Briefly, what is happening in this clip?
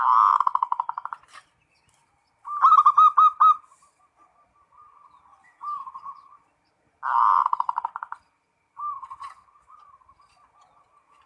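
Zebra dove (perkutut) singing.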